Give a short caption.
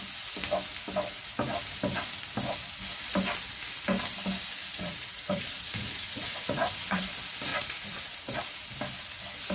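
Sliced onions sizzling in oil in a non-stick frying pan as they soften, stirred and pushed around with a wooden spatula. A steady hiss runs throughout, with frequent short scrapes and taps of the spatula against the pan.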